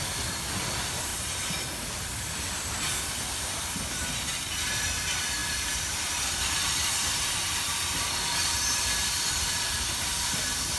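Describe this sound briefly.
Covered hopper wagons of a freight train rolling past close by: a steady rumble of wheels on the rails with thin, high squealing from the wheels.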